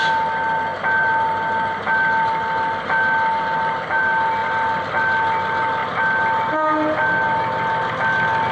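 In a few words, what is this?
level crossing alarm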